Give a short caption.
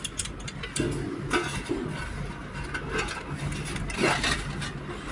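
Thin galvanized sheet-steel panels and hand tools clinking, knocking and scraping on a workbench while a small box enclosure is bent and fitted together by hand: irregular metallic clatters and scrapes, over a faint steady low hum.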